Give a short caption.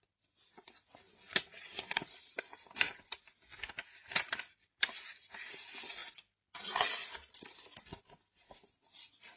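Tissue paper and paper inserts rustling and crinkling as they are handled out of a shoebox.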